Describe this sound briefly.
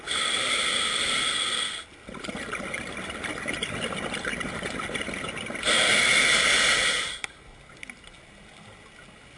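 A scuba diver breathing through a regulator underwater.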